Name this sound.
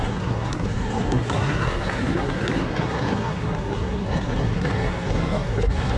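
waves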